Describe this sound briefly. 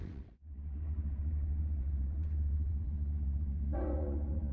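A freight train of tank cars rolling past close by, wheels and cars rumbling and clattering on the rails. After a sudden cut, a Ferromex diesel locomotive approaches with its engine running and sounds its horn in two blasts.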